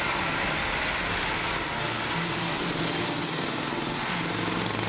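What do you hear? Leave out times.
Street traffic: small motorcycle engines running over a steady hiss of traffic on a wet road.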